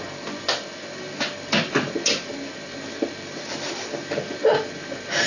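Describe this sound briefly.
A few faint, short knocks and scuffs of cats' paws and claws landing and scrabbling on carpet and wall as they pounce at a laser dot.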